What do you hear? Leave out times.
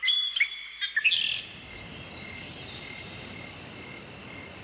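Outdoor nature ambience.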